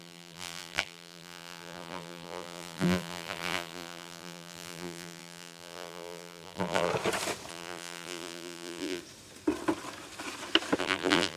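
Fishing gear being handled and packed up: irregular light clicks, knocks and rustling, bunching up a little past halfway and again near the end.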